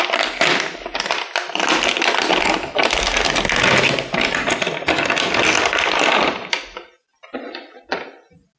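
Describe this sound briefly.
Metallized anti-static bag crinkling and crackling as it is handled and opened to take out a PCI capture card.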